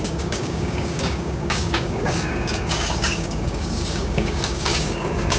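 Handling noises: an irregular run of small clicks, taps and crinkles as a small packet, likely the liquid yeast, is worked open over a plastic fermenting bucket.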